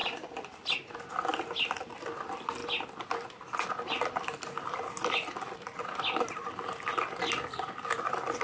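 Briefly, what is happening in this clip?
Hand-cranked metal mincer being turned as it crushes unripe grapes.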